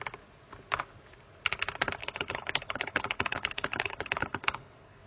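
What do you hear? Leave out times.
Typing on a Tom680 (TM680) mechanical keyboard fitted with lubed Akko Matcha Green switches, lubed stock stabilizers, foam and tape mods, and PBT keycaps. The keystrokes come in fast runs with short pauses between.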